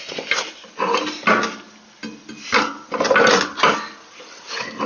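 Steel plow-mount parts clanking and scraping against each other as the lift rod is worked by hand to line a hole up onto a pin on the mount frame. The knocks and rattles are irregular and come thickest about three seconds in.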